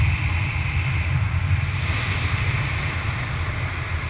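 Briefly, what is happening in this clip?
Airflow of a paraglider in flight rushing over the camera microphone: a steady rumbling wind noise that swells and eases slightly.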